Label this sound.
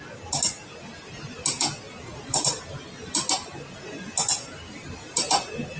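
computer mouse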